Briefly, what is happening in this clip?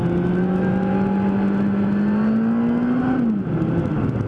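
Onboard sound of a Suzuki GSX-R 750 SRAD's inline-four engine under way.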